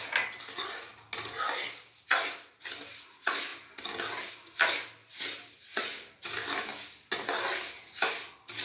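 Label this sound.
spoon stirring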